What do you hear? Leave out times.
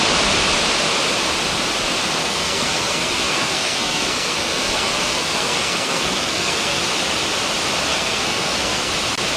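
Steady rushing of water.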